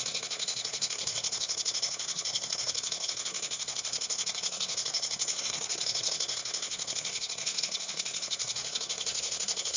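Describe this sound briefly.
Homemade tin-can hybrid hot-air (Stirling-type) engine running at high speed, giving a rapid, even mechanical rattle that is mostly high-pitched over a faint low hum.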